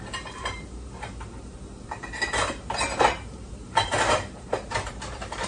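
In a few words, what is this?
kitchen utensils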